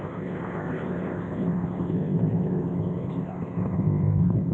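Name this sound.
truck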